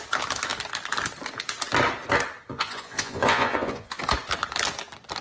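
Clear plastic packaging crinkling and crackling as it is handled and pulled open, a dense run of sharp crackles with brief pauses.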